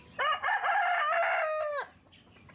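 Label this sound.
rooster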